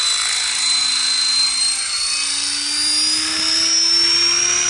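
KDS 550 radio-controlled helicopter lifting off and climbing: a high electric motor whine over rotor noise, rising in pitch from about one and a half seconds in.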